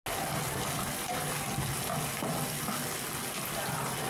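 Onions, green chillies and sauces sizzling in a frying pan as a spatula stirs them, with a few sharp scrapes of the spatula against the pan.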